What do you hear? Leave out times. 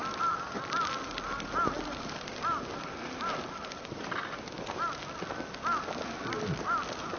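Birds calling in quick runs of short, honking notes, coming and going in several spells.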